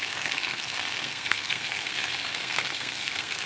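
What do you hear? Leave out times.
Pieces of spice-braised fish deep-frying in a pan of bubbling hot oil, a steady dense crackle and sizzle as they fry until crisp, turned now and then with a silicone spatula.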